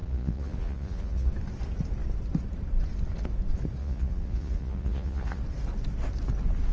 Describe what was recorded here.
Horses in a pasture. You can hear horse chew (-: